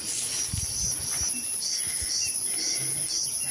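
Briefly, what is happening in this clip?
Insect chorus in summer forest: a steady high-pitched drone.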